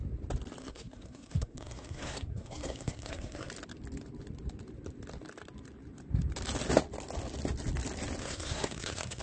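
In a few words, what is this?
plastic wrapper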